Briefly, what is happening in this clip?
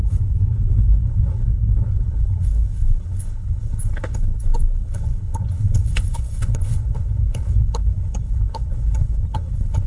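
Car cabin noise from a car driving on a road: a steady low rumble of road and engine noise.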